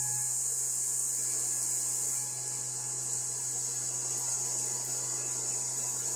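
CNC vertical milling machine cutting an aluminium block under flood coolant: a steady machine hum with the hiss of coolant spraying onto the cut.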